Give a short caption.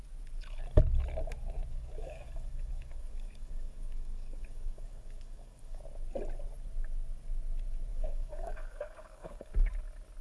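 Muffled underwater sound of water moving and gurgling around a boat hull, over a steady low rumble and hum.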